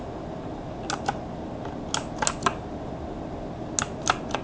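Computer keyboard keys being pressed one at a time, typing a word: sharp key clicks in small bunches about a second apart, with pauses between them.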